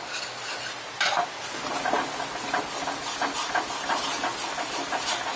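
A knife blade clicking down sharply on a whetstone about a second in, then short sharpening strokes of a makiri knife's edge across the wet stone, heard as a run of small scraping ticks, a few a second.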